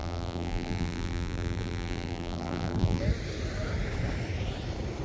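Wind buffeting the microphone outdoors: a steady rumbling hiss, with a brief faint bump about three seconds in.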